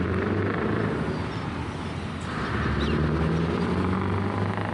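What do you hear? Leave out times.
Scania 164G 580 V8 truck engine heard from inside the cab, pulling up through the gears.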